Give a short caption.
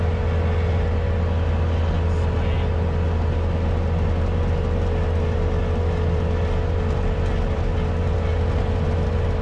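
Bobcat S250 skid-steer loader's diesel engine running steadily under load as the bucket pushes snow, heard from inside the cab: a constant low drone with a steady whine above it.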